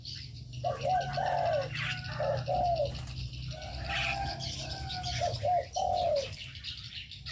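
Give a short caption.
Spotted doves cooing over and over in short repeated notes, with steady higher chirping of small birds behind them.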